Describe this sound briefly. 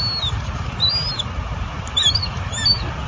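Ring-billed gulls calling while they squabble over food: short, high-pitched calls repeated in quick clusters, over a steady low rumble.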